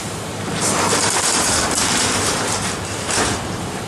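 Sliding chalkboard panel pushed up along its frame: a rumbling scrape lasting about a second, then a shorter rub of a cloth on the chalkboard near the end.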